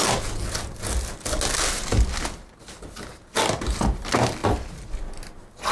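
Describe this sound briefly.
Plastic shrink wrap being torn off a sealed trading card hobby box and crinkled by hand, in short irregular bursts of ripping and rustling.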